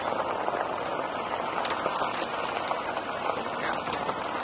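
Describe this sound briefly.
Car tyres rolling over a loose gravel road, a steady crunching road noise.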